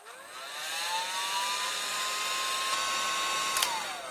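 Electric heat gun switched on with a click, its fan whine rising in pitch over about a second and then holding steady over the rush of air. Near the end it is switched off with a click and the whine falls away as the fan spins down.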